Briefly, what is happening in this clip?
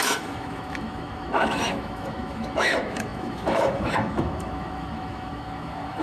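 Metal parts of a paper baking-cup forming machine being handled while its mold is changed.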